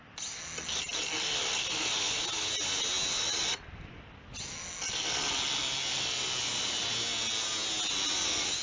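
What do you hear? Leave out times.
Cordless angle grinder with a cut-off disc cutting through a rusty steel pipe, the motor's pitch wavering under load.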